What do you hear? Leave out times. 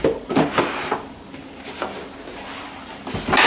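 Plastic storage boxes and a binder being set down and slid on a wooden shelf: scattered light knocks and scrapes.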